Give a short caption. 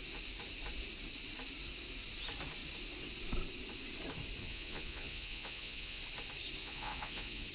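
Dense chorus of cicadas in the surrounding forest, a steady high-pitched hiss with no breaks, with a few faint clicks and knocks here and there.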